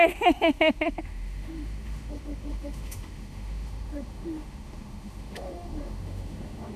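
A person laughing loudly for about a second, then faint distant voices over the steady low rumble of a car engine idling.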